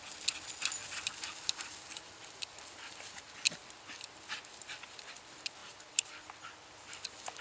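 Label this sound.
dog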